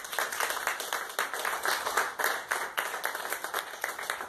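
Audience applauding, a small crowd with individual claps distinct, slowly dying down toward the end.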